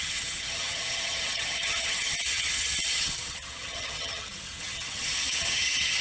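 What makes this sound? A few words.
fire hose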